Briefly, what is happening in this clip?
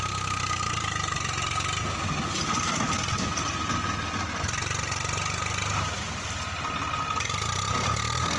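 Swaraj 855 FE tractor's three-cylinder diesel engine running under load while it drives a rotavator through a flooded paddy field, with a steady high whine over the engine note.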